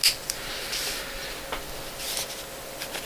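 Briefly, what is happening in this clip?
Close-miked handling of paper and stationery.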